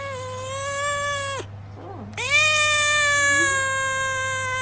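A tabby-and-white cat giving two long, drawn-out meows, the second louder and longer than the first, each held at a steady pitch and cut off sharply.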